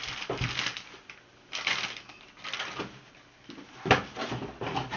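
Clear plastic bag crinkling and rustling in irregular bursts as the wrapped rework station inside it is handled, with one sharp knock a little past three and a half seconds in.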